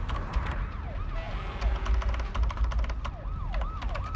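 An emergency vehicle siren sounding in quick rising-and-falling sweeps, coming in about a second in. Under it are a low rumble and a rapid run of sharp typing clicks.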